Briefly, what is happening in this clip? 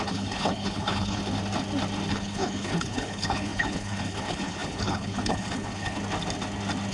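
Arcelik 7103 front-loading washing machine washing a load: the drum motor hums steadily as the drum turns with water and clothes sloshing.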